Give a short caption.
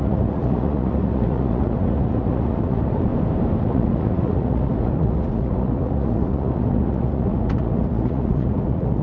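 Chevrolet Suburban driving at steady speed, heard from inside the cab: an even rumble of engine and tyre-on-road noise.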